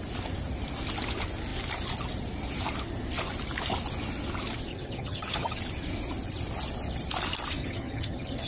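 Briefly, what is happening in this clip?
Pond water sloshing and splashing as a fishing net full of tilapia is hauled through the shallows onto the bank.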